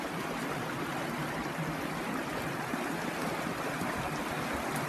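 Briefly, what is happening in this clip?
Shallow, rocky woodland creek running clear over stones: a steady, even rush of flowing water.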